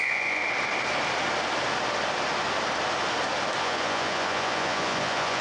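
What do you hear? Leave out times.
Northern Rail Class 142 Pacer diesel multiple unit standing at the platform with its diesel engines idling, a steady rushing noise throughout.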